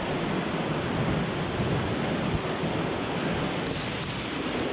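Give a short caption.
Large waterfall pouring down close by: a loud, steady rush of falling water, with wind buffeting the microphone.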